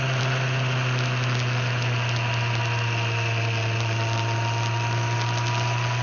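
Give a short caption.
Motorcycle engine running at a steady cruise, its revs drifting gently up and down, with wind noise crackling on the microphone.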